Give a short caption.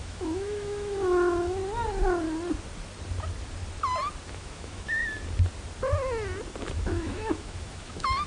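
Six-day-old kittens mewing while they nurse: about a dozen short, high, wavering cries.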